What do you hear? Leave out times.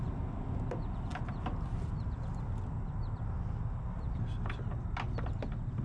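Cargo strap being hooked and pulled tight around a portable generator: a few short sharp metal clicks in two clusters, over a steady low rumble.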